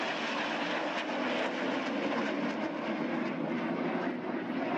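Jet noise from five BAE Hawk T1 jets flying past in close formation, loud and steady, its lower part swelling about halfway through.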